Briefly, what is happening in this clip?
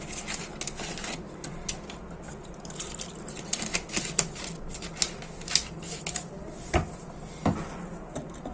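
Scattered light clicks, taps and scrapes of small tools and parts being handled on a workbench.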